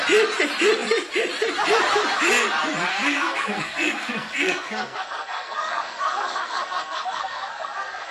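Laughter: a run of short, rhythmic laughs in the first half, easing into softer giggling that fades toward the end.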